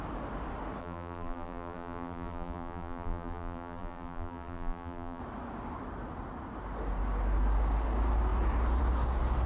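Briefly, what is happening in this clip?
Road traffic noise from cars and trucks, with wind rushing over the microphone of a road bike's camera as it rides between lanes.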